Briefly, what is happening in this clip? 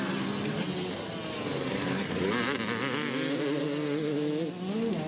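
Motocross bike engines revving hard, rising and falling in pitch as riders throttle up, shift and back off over a jump and through a turn.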